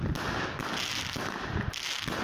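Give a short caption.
Fireworks going off: a fast, unbroken series of bangs and crackles as aerial shells launch and burst overhead.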